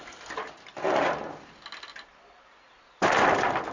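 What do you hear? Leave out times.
Plastic-panelled greenhouse door being swung shut: a couple of rattling scrapes.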